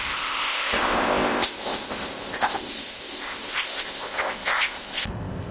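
Compressed-air blow gun hissing as it blows grinding dust off a bare steel go-kart frame, starting a little under two seconds in and stopping shortly before the end.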